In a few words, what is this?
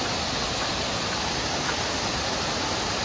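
river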